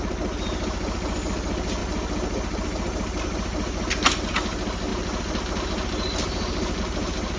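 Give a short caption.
Small narrow-gauge diesel locomotive engine idling steadily with a knocking beat.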